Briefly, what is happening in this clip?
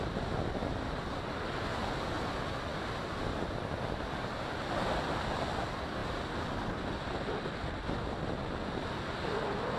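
Airflow rushing over the onboard camera on the wing of a radio-controlled scale glider in flight: a steady, loud wind hiss, with a faint whistle that rises and falls a few times.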